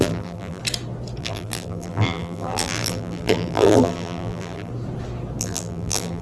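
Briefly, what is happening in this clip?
Plastic Lego bricks clicking and rattling as they are handled and pressed together.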